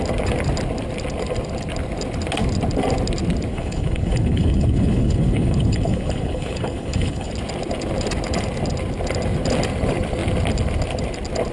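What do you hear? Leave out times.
Mountain bike rolling over a dry dirt singletrack, picked up by a camera mounted on the bike: a continuous low rumble and rattle from the tyres and bike jolting over the trail, rising and falling with the terrain.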